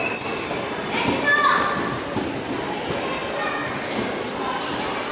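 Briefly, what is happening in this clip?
Indian Railways passenger coaches rolling past along the platform line: a steady rumble of wheels on rail.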